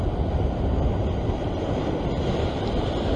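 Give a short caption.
Wind buffeting the microphone over the wash of ocean swell surging against a rock ledge, with no clear single event.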